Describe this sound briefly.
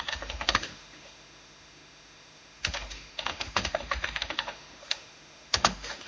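Computer keyboard typing in runs of rapid keystrokes with short pauses between them.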